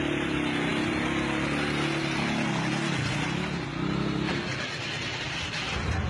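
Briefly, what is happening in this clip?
Motorcycle engine running close by as it rides past, its pitch wavering up and down.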